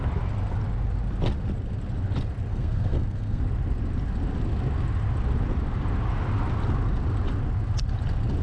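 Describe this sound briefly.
Steady wind rumble on a GoPro microphone during a bicycle ride, with scattered clicks and rattles.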